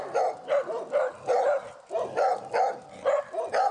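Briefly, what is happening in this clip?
Three dogs barking territorially at a passerby.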